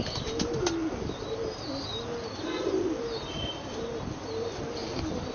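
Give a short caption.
Domestic pigeons cooing, a string of soft, repeated coos throughout.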